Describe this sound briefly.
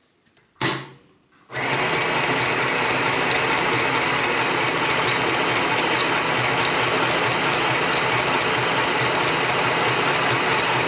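Easymaxx compact sewing machine running at a steady speed, stitching through a thick fabric.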